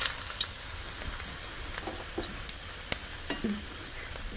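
Bread dough balls shallow-frying in coconut oil: a soft, steady sizzle with scattered small clicks and pops as a spoon turns the balls in the pan.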